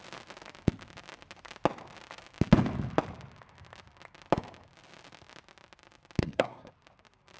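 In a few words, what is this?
fireworks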